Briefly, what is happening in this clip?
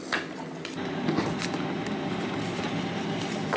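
Small paper cards being handled and stacked on a cutting mat, with a scattering of crisp paper clicks and taps.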